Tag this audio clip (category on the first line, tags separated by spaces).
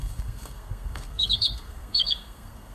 Sound effects > Animals
australia backyard bird birdcall birds birdsong brisbane field-recording nature queensland sandpiper spring suburban urban wood